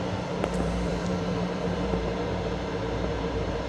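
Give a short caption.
Steady hum of a Metro-North M7 electric railcar heard from inside its small restroom: a low rumble that swells and eases.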